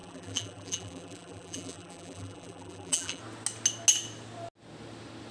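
Light glassy clinks of small glass bowls knocking against the rim of a cooking pot and each other as ingredients are tipped in, a few about half a second in and a quick cluster of louder ones around four seconds, over a steady low hum.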